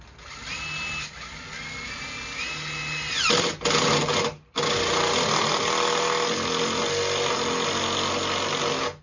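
Cordless power driver sinking a self-drilling structural screw into wooden joists. A few short starts come first, the motor pitch rising, then two long steady runs under load, split by a brief stop.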